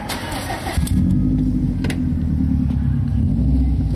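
A click as a car's fuel door is pushed shut. About a second later a car engine starts and runs with a steady low rumble.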